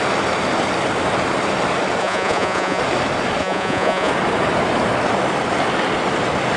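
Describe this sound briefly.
Steady wash of waves and wind over the water.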